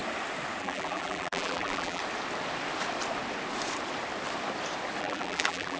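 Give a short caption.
Steady rushing of a flowing river. A few brief splashy or knocking sounds break through.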